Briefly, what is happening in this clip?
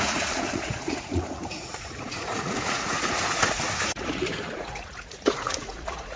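Water splashing and streaming off a wet cast net as it is hauled up out of the water over the side of a wooden boat.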